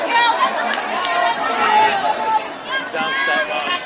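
Several women's voices calling and chattering over one another, unintelligible. This is softball players' chatter during play.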